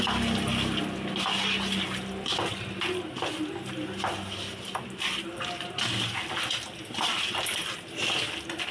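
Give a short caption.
Kitchen utensils clinking and knocking against a vessel in many quick, irregular taps while chicken is mixed with spice paste.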